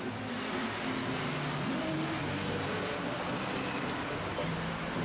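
Busy city street traffic: car and heavier vehicle engines running steadily at an intersection, with no break in the noise.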